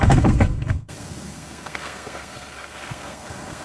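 A man's voice over low car-cabin rumble for about the first second, then an abrupt cut to faint, steady outdoor background hiss with no distinct events.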